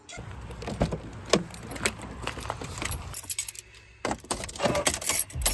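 Car keys jangling and clicking as a key is put into the ignition and turned; near the end a low rumble comes up as the car's engine starts.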